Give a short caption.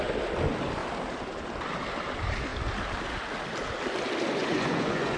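Fast-flowing river water rushing steadily, with wind gusting against the microphone.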